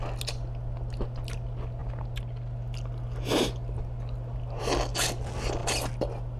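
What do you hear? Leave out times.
Close-miked biting and chewing of boiled corn on the cob: crunching bites into the kernels and wet chewing, with a handful of louder bites spread through.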